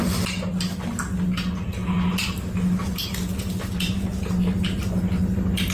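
Eating at a table: short clicks of spoons and chopsticks against bowls, with sipping and chewing, over a steady low hum.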